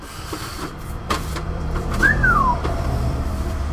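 A short whistle about two seconds in, one note that starts high and slides down in pitch, over a low steady hum and a few light knocks.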